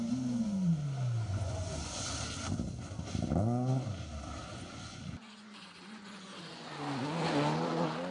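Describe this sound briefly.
Rally cars going past at speed in a run of short clips, engines revving hard and dropping back again and again through the gears.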